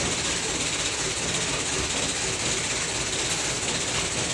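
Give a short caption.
Mitsubishi Fuso Canter dump truck's diesel engine running.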